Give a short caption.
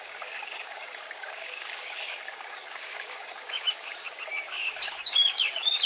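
Frogs croaking by a river.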